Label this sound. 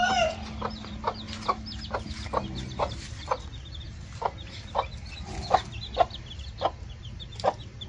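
chicken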